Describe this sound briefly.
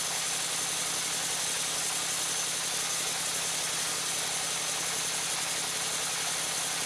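Bandsaw mill running steadily, its blade ripping lengthwise through a teak log: a continuous loud whir and hiss over a steady low hum from the machine.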